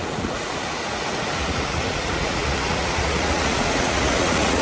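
A vehicle driving through floodwater, a steady rush of water wash and spray with a low rumble, growing steadily louder as it comes closer.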